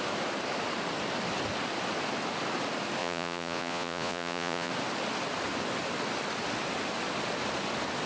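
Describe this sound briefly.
Rain-swollen forest stream rushing over small waterfalls and rapids: a loud, steady rush of water that never lets up, the stream running high with rainwater.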